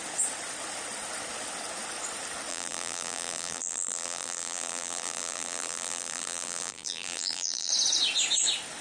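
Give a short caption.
Shallow river running over rocks and small riffles, a steady rush of water, with birds calling at intervals.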